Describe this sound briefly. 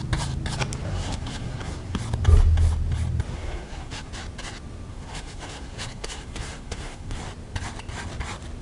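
Paintbrush loaded with poster paint stroking back and forth across hot-pressed watercolour paper: a steady run of soft, scratchy brushing strokes. A low hum sits underneath for the first two-thirds and stops, just after a single low thump.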